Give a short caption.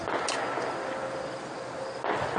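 Fireworks bursting.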